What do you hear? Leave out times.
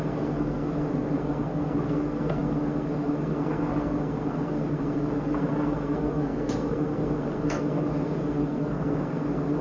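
A steady low hum in the background, with a few faint clicks and taps as a rubber spatula scrapes thick cake batter out of a mixing bowl into a metal tube pan.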